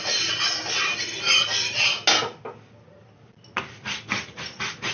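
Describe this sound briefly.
Kitchen clatter.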